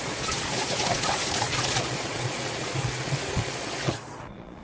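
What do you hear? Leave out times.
Kitchen tap running into a ceramic sink, the stream splashing over hands and a turkey leg being rinsed under it, with small clicks and splashes.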